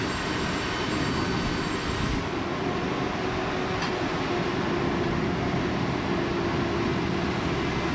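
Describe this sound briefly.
Egg frying in oil on a large flat iron griddle under a steady, loud roar of background noise with a faint hum.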